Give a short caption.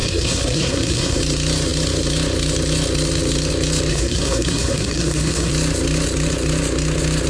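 Small gasoline engine of a pressure washer starting and running steadily.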